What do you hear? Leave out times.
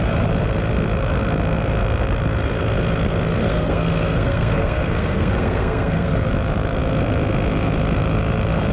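Racing kart's single-cylinder four-stroke Clone engine, recorded onboard, running hard at high, nearly constant revs through the laps, with a steady drone that wavers only slightly in pitch.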